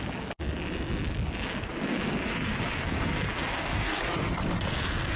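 Wind buffeting the microphone over the rumble of mountain-bike tyres rolling on paving stones, with a few short knocks and rattles from the bike. The sound drops out for an instant about half a second in.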